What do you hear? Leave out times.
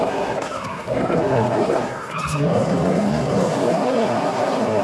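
Mercedes-Benz C-Class engine revving hard, its pitch climbing and dropping again and again, while the rear tyres spin and squeal through a smoky burnout drift.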